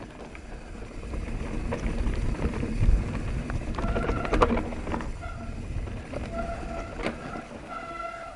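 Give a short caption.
Mountain bike riding fast down a loose, dry dirt singletrack.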